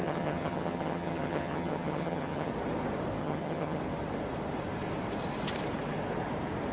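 Steady engine and road rumble of a heavy goods lorry driving at speed, heard from inside the cab.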